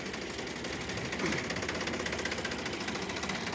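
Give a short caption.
Sonalika tractor's diesel engine running steadily while it drives a Gobind thresher through the PTO.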